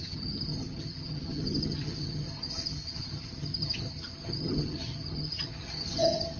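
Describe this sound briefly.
Crickets chirping steadily and faintly in the night air.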